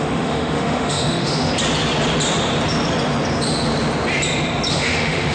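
Basketball game in a hall: sneakers squeaking on the wooden court, many short high squeals, and the ball bouncing, over a steady loud wash of hall noise.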